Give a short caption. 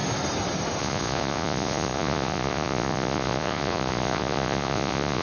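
A swollen, muddy mountain stream rushing over rocks: a loud, steady rush of water.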